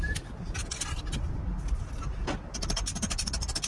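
Hand tools clicking on steel mini-split wall brackets and their masonry anchors: scattered light clicks, then a quick, even run of sharp clicks over the last second and a half. A low background rumble sits underneath.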